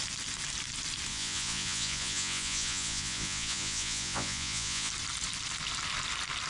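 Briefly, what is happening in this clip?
Chopped onions, bell peppers, tomatoes and green onions sizzling steadily in a hot pan, with occasional sharp knocks against the pan.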